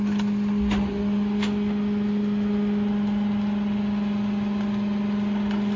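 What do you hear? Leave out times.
Heil 5000 rear-loader garbage truck running its packer: the engine is held at raised revs under a steady hydraulic whine.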